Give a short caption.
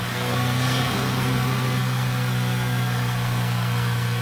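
Turbocharged Scion FR-S (Toyota 86) with an HKS turbo kit, its 2.0-litre flat-four engine running steadily at cruising speed as it follows close behind.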